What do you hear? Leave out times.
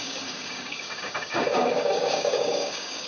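Drip coffee maker brewing.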